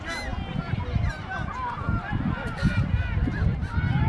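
Many high-pitched voices shouting and calling at once from players and spectators at a youth rugby match, with wind buffeting the phone microphone.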